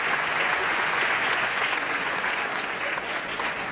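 Concert audience applauding, a dense patter of clapping that thins a little near the end.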